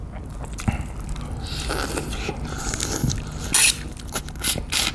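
Mouth sounds of eating raw marinated crab: a soft hiss of sucking and slurping the meat out of the shell, then, near the four-second mark, a quick run of sharp wet clicks and smacks, four or five a second.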